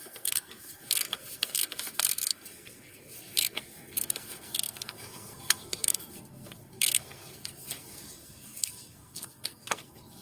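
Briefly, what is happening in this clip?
Ratchet wrench clicking in short, irregular runs as a 32 mm socket is worked on the plastic cartridge oil filter housing cap of a Chevy Ecotec 2.2 L engine.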